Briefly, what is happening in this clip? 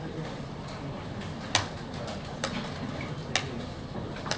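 Wooden chess pieces set down on a wooden board and chess clock buttons pressed in quick turn in blitz play.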